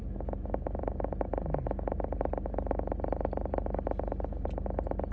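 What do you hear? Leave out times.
Car air conditioner running with a rapid, even rattle over a steady low hum.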